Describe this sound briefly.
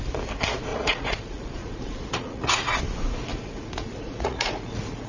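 Plastic Lego Technic parts clicking and clattering as they are handled, fitted together and picked out of a loose pile on the table: irregular light clicks over a steady low hum.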